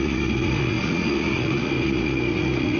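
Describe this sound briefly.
A motor or engine running steadily: a low drone with a steady high whine above it.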